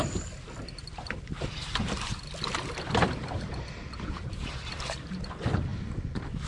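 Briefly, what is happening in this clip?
Wind buffeting the microphone and water sloshing against a small boat's hull, with scattered knocks and splashes as a hooked fish is netted alongside.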